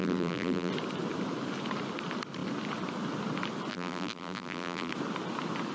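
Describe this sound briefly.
Rain during a thunderstorm.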